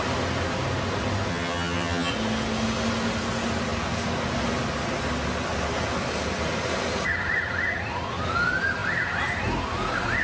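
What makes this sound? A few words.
siren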